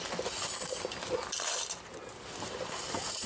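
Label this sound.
goat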